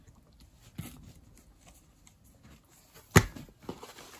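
Light handling sounds as a plush toy is moved about on a wooden floor: a small click about a second in and one sharp knock a little over three seconds in, followed by a few fainter taps.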